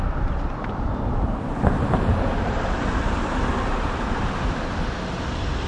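Road traffic on a rain-wet street: a vehicle passing with its tyres hissing on the wet road, the hiss swelling about one and a half seconds in, over a steady low rumble.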